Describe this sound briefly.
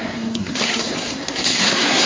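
White tissue paper in a shoebox rustling and crinkling as the shoes are handled.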